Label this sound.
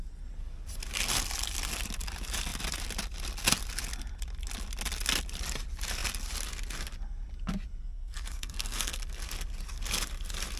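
packaging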